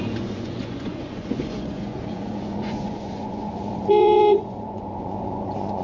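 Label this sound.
car horn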